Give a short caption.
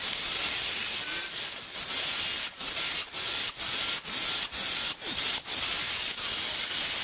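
A table-saw blade cutting a half-lap joint in a pine 2x4 held upright in a clamped jig.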